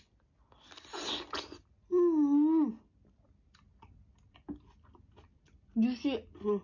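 A woman eating a juicy Japanese plum. A wet slurp comes about a second in, then a long, loud 'mmm' of enjoyment that rises and falls in pitch, and a shorter 'mm-hm' near the end, with soft chewing clicks between.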